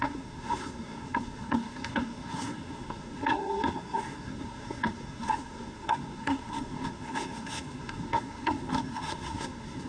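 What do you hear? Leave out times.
Knife blades scraping and cutting bamboo poles by hand.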